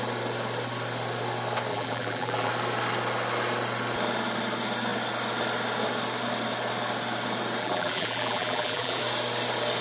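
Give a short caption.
Small metal lathe running steadily with a hum as its cutting tool turns a metal bar held in the chuck.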